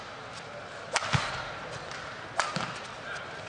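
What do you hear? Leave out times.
Badminton racket strikes on a shuttlecock during a rally.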